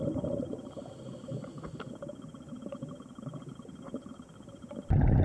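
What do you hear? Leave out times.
Muffled underwater rumble with many small knocks and surges, picked up through a diving camera's housing.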